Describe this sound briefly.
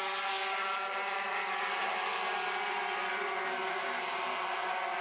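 Racing motorcycle engines running at high revs, a steady drone of several tones.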